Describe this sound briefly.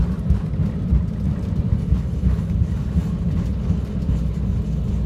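Cabin noise inside an Embraer E190 twin-jet airliner landing: a steady low rumble of engines and airflow.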